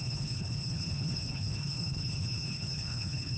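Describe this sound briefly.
Insects, most likely cicadas, droning in a steady high-pitched whine that holds unchanged throughout, over a low rumbling hum.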